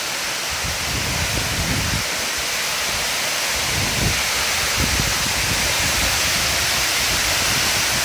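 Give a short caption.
Waterfall in a narrow rock gorge: a steady rushing hiss of falling water, growing gradually louder.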